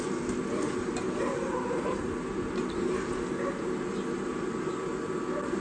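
Scrambled eggs sizzling softly in a pan on an Ikea TILLREDA induction cooktop, over the hob's steady hum of several low tones. A spatula pushes the eggs around with a few faint scrapes.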